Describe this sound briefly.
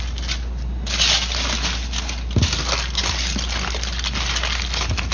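Aluminum foil crinkling and crumpling as hands fold and crimp it around seasoned ribs.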